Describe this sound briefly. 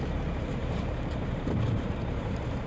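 Armored military truck's diesel engine idling steadily, with a few sharp knocks.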